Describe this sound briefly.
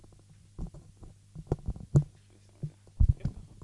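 Microphone handling noise: irregular thumps, knocks and rustles as a headset microphone is put on and adjusted, over a steady low electrical hum.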